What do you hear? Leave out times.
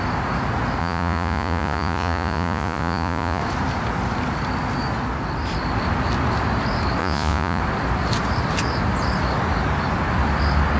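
Outdoor ambience with an insect chirping in a steady, pulsing high-pitched trill over a low background rumble, with a few faint clicks.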